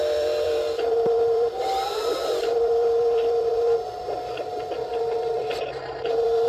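Huina 1583 RC metal wheel loader's electric motors whining as they work the arm and bucket, running in stretches of a second or two that stop and start again, with a brief change in pitch about two seconds in.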